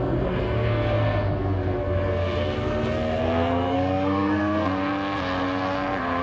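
Racing motorcycle engine accelerating, its pitch rising steadily, then changing gear a few times with abrupt steps in pitch in the second half, over a steady low engine drone.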